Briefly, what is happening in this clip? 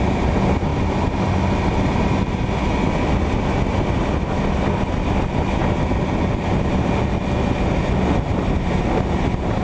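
Suzuki Bandit 600's inline-four engine running steadily at cruising speed, mixed with wind and road rush.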